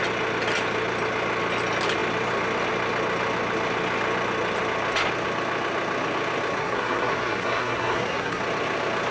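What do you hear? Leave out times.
Farm tractor engine idling steadily, with a few sharp metal clinks of choker chain and hook.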